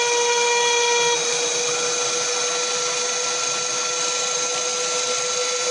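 Homemade CNC router with a rotary-tool spindle engraving into a wooden board: a steady machine whine made of several tones. Some tones drop out about a second in, and a new higher tone comes in about one and a half seconds in.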